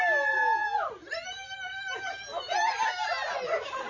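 High-pitched squeals and laughter from a group of women: a long held squeal in the first second, then more high squealing laughter.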